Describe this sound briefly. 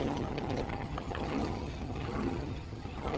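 Riding an electric mountain bike fast down a gravel forest trail: steady wind rumble on the camera microphone, with the tyres crunching and rattling over the gravel. A short whine rises in pitch a few times.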